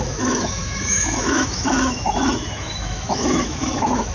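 Monkeys giving short calls, about two a second, with high, rising chirps behind them.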